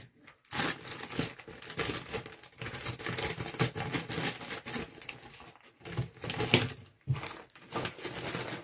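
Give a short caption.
Plastic bag of mixed salad leaves crinkling and rustling as it is handled, cut open with scissors and the leaves shaken out, with many small crackles and clicks.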